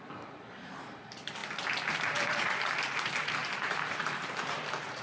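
Audience applause breaking out about a second in: many hands clapping at once, swelling quickly and then easing off a little.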